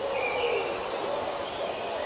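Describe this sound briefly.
Birds calling in a forest.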